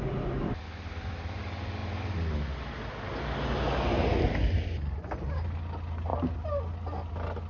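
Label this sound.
car engine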